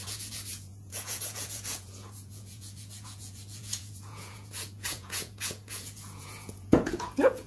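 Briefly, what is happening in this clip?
240-grit hand nail file rasping back and forth over a resin-and-wrap artificial nail, filing off the excess length.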